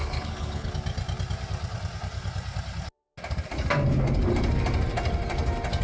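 Old farm tractor engine running with a steady, rapid low throb. About halfway there is a cut, after which the engine runs louder while its front-loader arm pushes against a corrugated steel shipping-container wall, with a sharp knock just after the cut.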